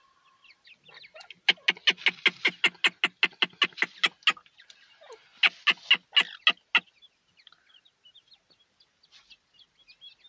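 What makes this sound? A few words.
francolin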